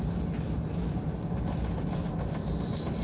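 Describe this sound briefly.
Steady low rumble and hum of a handysize cargo ship underway in a rough sea, mixed with wind and wave noise, with a few faint clicks.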